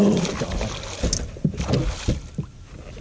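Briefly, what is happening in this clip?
A hooked bass thrashing and splashing at the water's surface.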